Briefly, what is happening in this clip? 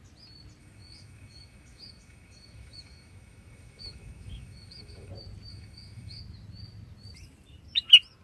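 Red-whiskered bulbul nestlings begging at the nest.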